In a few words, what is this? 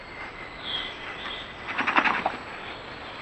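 birds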